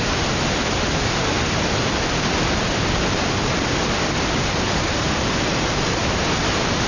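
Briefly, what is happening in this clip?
Loud, steady static hiss, even from low to high pitch, that starts and stops abruptly. It is noise on the audio track that masks any sound from the pan.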